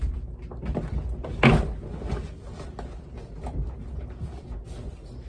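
Handling and rustling of bags and small belongings while tidying, with scattered light knocks. A sharp knock just under one and a half seconds in is the loudest sound, and a run of quick clicks begins near the end.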